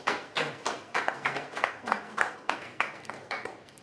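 Hands clapping in a steady run of distinct, sharp claps, about four a second, easing off near the end.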